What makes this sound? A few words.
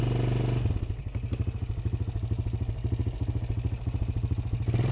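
ATV engine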